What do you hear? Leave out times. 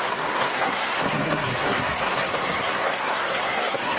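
Shallow stream water rushing and splashing over rocks, heard close up: a steady, even babble.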